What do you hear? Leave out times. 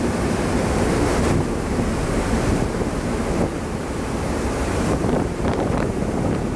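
Wind buffeting the microphone in gusts over the steady rush of a ship's churning wake, with a faint low hum from the ferry underneath.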